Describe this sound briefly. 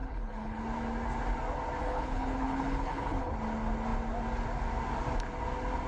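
BMW M140i's turbocharged 3.0-litre straight-six, JB4-tuned and running through a BCS valved exhaust, heard from inside the cabin on track.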